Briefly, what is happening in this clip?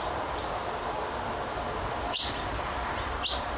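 Barn swallows calling in flight.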